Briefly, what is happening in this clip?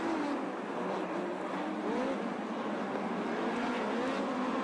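Several open-wheel dirt-track race cars circling at pace speed, their engines running together with overlapping pitches that rise and fall as the cars pass.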